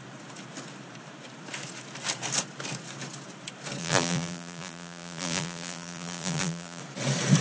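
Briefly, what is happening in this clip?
Dry bunches of herbs rustling and crackling as they are handled and hung from roof rafters, with scattered light clicks and knocks.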